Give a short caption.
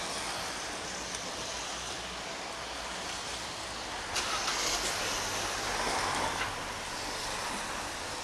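Street traffic on a rain-wet road: a steady traffic rumble.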